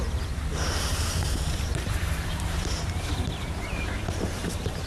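A football being kicked back and forth: a series of sharp thuds of foot striking ball, the loudest about two seconds in and again about three and a half seconds in.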